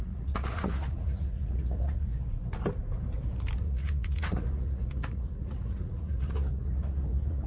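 A steady low rumble with scattered short knocks and rustles, from a paper plate swinging on its cords as it is lowered, with a knock near the end as it comes down onto concrete.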